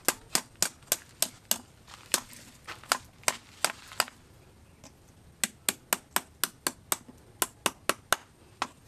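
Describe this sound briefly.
Hand hammer striking red-hot steel on a small steel post anvil as the prongs of a multi-hook fishing tool are forged.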